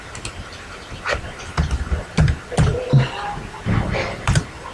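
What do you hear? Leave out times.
Computer keyboard typing and clicking.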